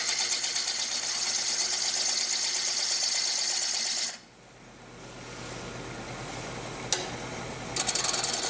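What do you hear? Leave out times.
A 5/8-inch bowl gouge cutting a spinning walnut bowl on a wood lathe: a loud rasping shear of wood with a fast, even pulse.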